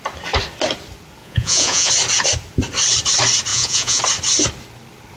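Foam sponge wiping wood stain along a bare softwood stick, first with a couple of light clicks, then a run of short, soft scrubbing strokes for about three seconds.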